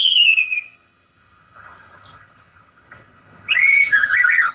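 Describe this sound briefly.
White-rumped shama singing in varied bursts of rapid chattering notes and clear whistles.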